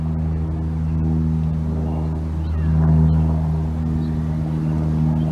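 Airplane engine overhead: a steady, low droning hum with even overtones, swelling a little about halfway through.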